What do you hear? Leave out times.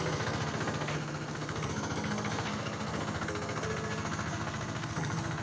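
Single-cylinder diesel engine of a Quick G3000 Zeva two-wheel hand tractor running steadily under load as it pulls a plow through dry soil, with a rapid, even firing pulse.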